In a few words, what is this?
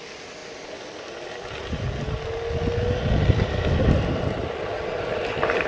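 onewheel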